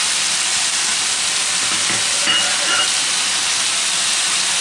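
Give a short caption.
Ground spice paste sizzling steadily in hot oil in a wok while being stirred with a metal spatula, with a few short scrapes of the spatula against the pan.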